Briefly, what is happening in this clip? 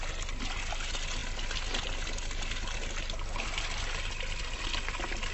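Spring water pouring steadily from the spout of a concrete drinking fountain.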